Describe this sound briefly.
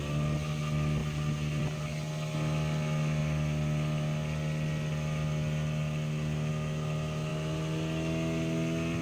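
Towing speedboat's engine running steadily at speed over a constant rushing hiss of wake and wind.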